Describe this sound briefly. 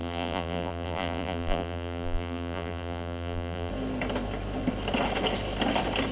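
Horse-drawn wooden cart rattling and clattering as it rolls over rough ground.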